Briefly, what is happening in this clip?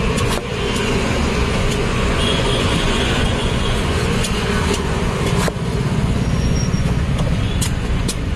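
Steady road-traffic rumble with vehicle horns honking.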